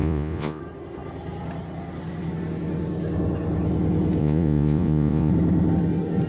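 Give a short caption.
Dodge Charger Scat Pack's 6.4-litre HEMI V8 idling steadily.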